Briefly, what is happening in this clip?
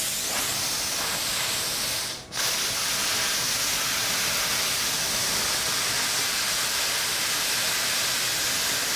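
Plasma cutter cutting plate steel: a loud, steady hiss of the air and arc at the torch.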